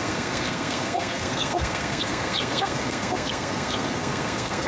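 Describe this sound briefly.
Chickens clucking, with short high chirps scattered all through over a low steady background. A few light knocks sound.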